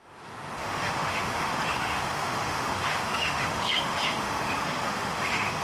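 Small birds chirping in short, quick calls over a steady rushing background, fading in over the first second.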